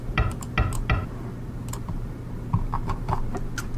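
Scattered light clicks at a computer, used to step through the moves of a game record: a few in the first second, then a quicker run near the end, over a faint steady low hum.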